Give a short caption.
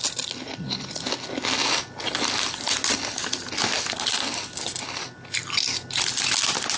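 Bubble gum being chewed close to the microphone: irregular wet clicks and smacks.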